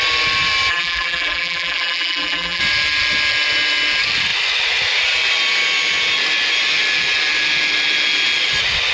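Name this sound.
angle grinder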